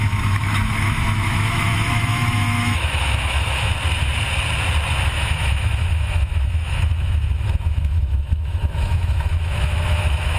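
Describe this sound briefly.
Honda Civic Type R rally car's four-cylinder engine running hard at speed on a gravel stage, with wind and tyre-on-gravel noise.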